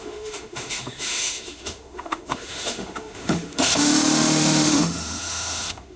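A cordless drill-driver whirs for about a second, about four seconds in, driving a screw on the rowing machine's water-tank frame, and then winds down. Before it come light clicks and knocks from handling tools against the plastic tank.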